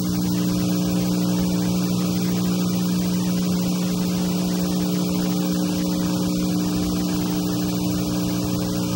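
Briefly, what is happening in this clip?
Steady electrical mains hum with a layer of hiss from the transfer of silent 8 mm film. No sound of the wrestling match itself.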